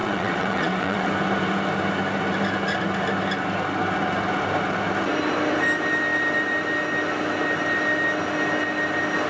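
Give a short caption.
Metal lathe running steadily while a large twist drill bores into the centre of a turned steel bar: a continuous machine hum with several held tones.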